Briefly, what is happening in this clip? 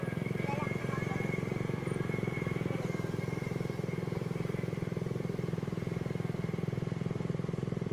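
Motorcycle engine under way with wind buffeting the microphone.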